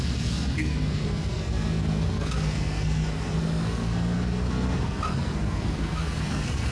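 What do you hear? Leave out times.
City street traffic: a steady low rumble of passing vehicles.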